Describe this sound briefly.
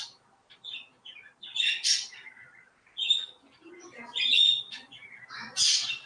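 A bird chirping in a series of short, separate calls, about eight to ten of them.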